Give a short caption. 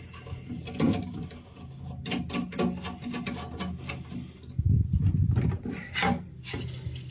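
Toilet fill valve's inlet fittings being screwed up by hand on the brass tail, with two runs of quick small clicks of plastic and brass parts.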